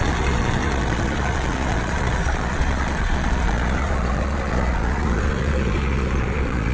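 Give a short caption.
Heavy diesel engine of earthmoving machinery running steadily, with a few sharp knocks.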